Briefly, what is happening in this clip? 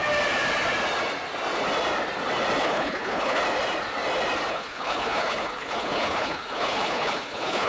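A JR Freight container train passes close by: an electric locomotive and a long string of container wagons.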